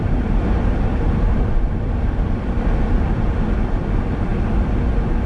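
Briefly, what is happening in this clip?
Car driving at road speed: a steady low rumble of tyres and engine.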